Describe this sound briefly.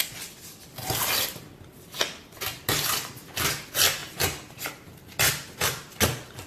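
Plain white paper being torn against the patterned edge of a We R Memory Keepers tear guide ruler, pulled off bit by bit in a quick series of short rips.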